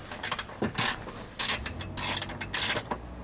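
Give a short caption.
Ratchet wrench clicking in irregular runs, with knocks and rubbing of tools on metal and plastic, as 10 mm bolts holding a car's interior trim panel are undone.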